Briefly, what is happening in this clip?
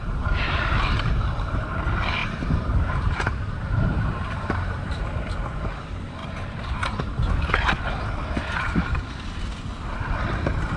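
Kick scooter wheels rolling on concrete, a steady rolling rumble with a wavering hum, broken now and then by sharp clicks and knocks. Wind buffets the helmet-mounted microphone.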